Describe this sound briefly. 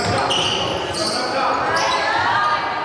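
Basketball game sounds in a large gym: a ball bouncing on the hardwood floor as players dribble, with players and spectators calling out and the sound echoing around the hall.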